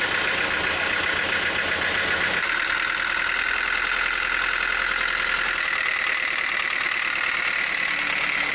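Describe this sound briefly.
Band sawmill's drive engine running steadily, turning the multi-V-belt drive to the saw. The tone shifts abruptly a few times.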